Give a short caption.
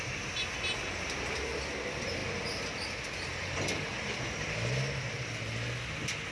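Jeepney engine running, heard from inside the open passenger cabin, with road traffic around it.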